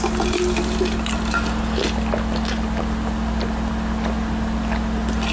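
Sparse small clicks and soft handling and mouth sounds as a tumbler is picked up and drunk from, over a steady low hum.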